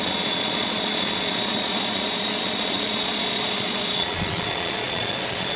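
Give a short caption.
Electric high-pressure washer running: a steady motor-and-pump whine under the hiss of the water jet spraying onto a pebble-stone floor.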